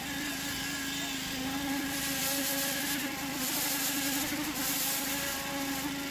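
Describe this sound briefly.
Small petrol engine driving a concrete poker vibrator, running steadily at a constant speed with a steady engine hum while the vibrator needle is worked into wet concrete.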